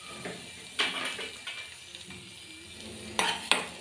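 Chopped red onions sizzling in hot butter in a steel kadai while a spatula stirs them. The spatula scrapes and knocks against the metal pan about a second in, then several times in quick succession near the end.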